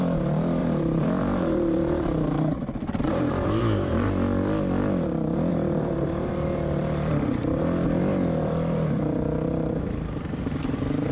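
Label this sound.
motorcycle engine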